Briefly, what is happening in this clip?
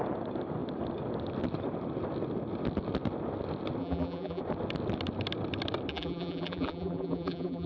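Wind rushing over the microphone of a handlebar-mounted camera on a moving road bike, with steady tyre and road rumble and many scattered sharp clicks and rattles.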